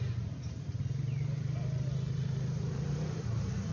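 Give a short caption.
A motor engine running steadily close by, a low even hum with faint voices or calls over it.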